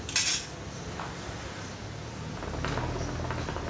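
Metal tongs clink against the hookah's metal bowl as a charcoal cube is set on it: one short, bright clink about half a second in. From about two and a half seconds in, a low steady rumble as the hookah is drawn on to get the coal going.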